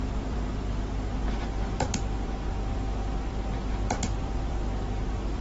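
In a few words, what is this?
computer clicks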